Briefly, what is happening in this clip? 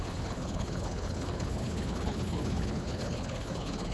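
2019 Oxbox 3-ton heat pump outdoor unit running: a steady hum from the compressor and fan.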